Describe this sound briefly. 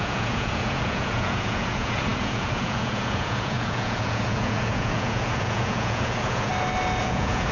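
A car engine idling with a steady low hum.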